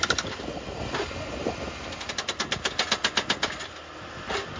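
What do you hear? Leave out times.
Rail tie spiker machine driving spikes into the ties to fasten them to the rail.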